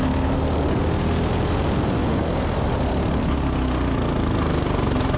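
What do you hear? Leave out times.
Go-kart's GX-clone single-cylinder four-stroke engine running hard, its pitch rising and falling as it accelerates and lifts off through the corners. Heard from onboard, with wind rumble on the microphone.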